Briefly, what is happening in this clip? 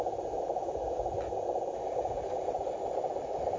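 A small motor whirring steadily, with a few faint clicks.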